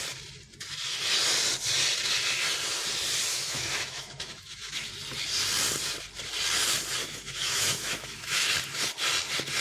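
Hands squeezing and rubbing a soft rubbery crocodile squishy toy close to the microphone: a run of irregular rubbing strokes, roughly one a second, with brief pauses between them.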